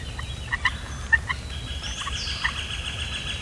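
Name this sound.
turkey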